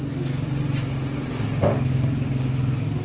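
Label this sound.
vehicle engine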